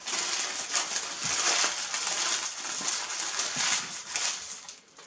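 Paper sandwich wrapper crinkling and rustling as it is folded and crumpled up by hand; it dies away near the end.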